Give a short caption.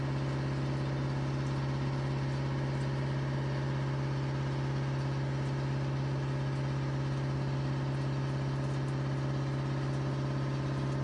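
CNC milling machine cutting a bronze part under flowing coolant: a loud, steady machining hum with a strong low tone.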